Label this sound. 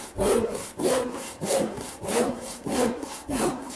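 hand saw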